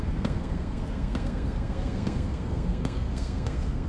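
Basketballs bouncing on a court, sharp irregular thuds about every half second to a second, over a steady low rumble. A short high squeak comes about three seconds in.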